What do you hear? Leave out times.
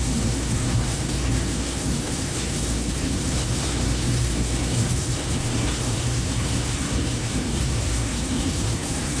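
Chicken pieces sizzling steadily on the hot ribbed plate of a Kenwood electric indoor grill.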